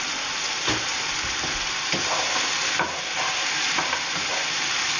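Chicken and pepper strips sizzling in a hot frying pan, with a steady hiss, as a spatula stirs them, scraping and knocking against the pan a few times.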